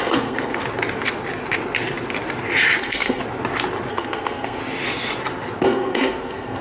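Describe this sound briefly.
Paper and thin white cardboard rustling and crinkling as a folded card documentation sleeve is pulled from a box insert and unfolded.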